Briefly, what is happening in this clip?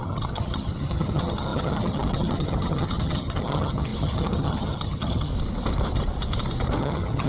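Mountain bike descending a dirt forest trail at speed: knobby tyres rolling over dirt and leaves in a continuous rush, with frequent clattering knocks from the bike over roots and bumps.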